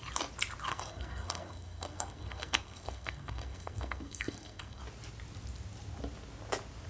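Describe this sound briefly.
Close-miked eating: irregular crisp bites and crunchy chewing of raw leafy greens and peeled petai (stink beans).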